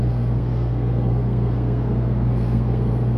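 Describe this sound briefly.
Room air conditioner running: a steady low hum under an even rushing noise.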